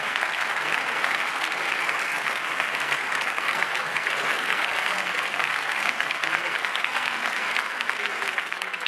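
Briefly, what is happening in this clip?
Theatre audience applauding steadily.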